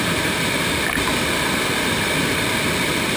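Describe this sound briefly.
Fast, shallow stream rushing over rocks close to the microphone: a steady hiss of white water.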